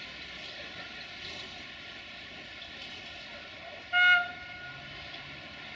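A train horn gives one short toot about three and a half seconds in, over the steady rumble of an idling diesel train.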